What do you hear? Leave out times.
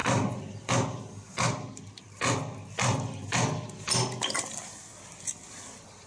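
Small camp hatchet chopping and splitting a short log on a concrete block.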